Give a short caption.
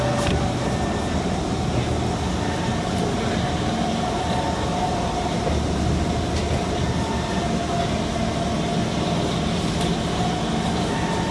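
Interior running noise of a Kawasaki–Nippon Sharyo C151 MRT train travelling on elevated track: a steady wheel-on-rail rumble with a thin whine that shifts in pitch a few times.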